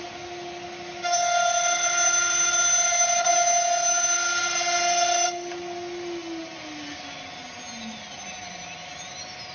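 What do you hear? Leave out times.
CNC router spindle running at high speed with a steady whine, broken by two louder stretches of cutting.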